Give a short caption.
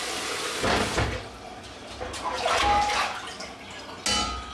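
Kitchen tap running into a sink while pots and dishes clink and knock as they are washed by hand.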